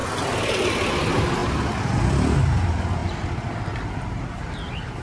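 Street traffic: a passing motor vehicle's engine and tyre noise swells to a peak about halfway through, then fades away.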